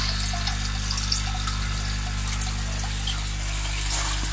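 Water trickling and splashing into a koi fry pond, over a steady low hum.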